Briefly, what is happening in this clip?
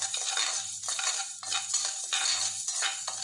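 Metal spatula scraping round a wide metal kadai, stirring raw rice being dry-roasted.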